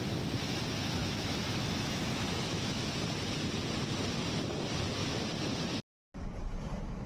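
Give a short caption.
Steady rush of floodwater pouring through a dam's open spillway gates and crashing into churning water below.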